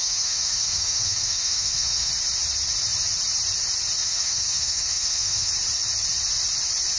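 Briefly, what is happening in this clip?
A dense chorus of insects: a continuous high-pitched shrill that holds steady without breaks.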